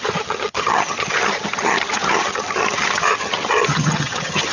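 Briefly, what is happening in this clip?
Large dogs panting faintly.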